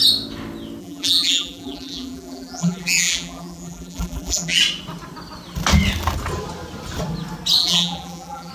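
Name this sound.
bird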